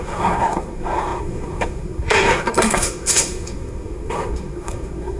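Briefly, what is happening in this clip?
Metal kitchen tongs clacking and scraping on a foil-lined sheet pan and a wooden cutting board as racks of baby back ribs are lifted across and set down. There are a few sharp knocks among the scraping.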